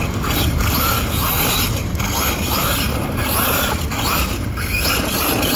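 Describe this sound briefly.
Redcat Volcano EPX RC monster truck driving over loose gravel.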